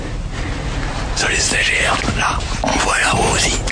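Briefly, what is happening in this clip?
A man whispering, breathy and too soft for the words to be made out.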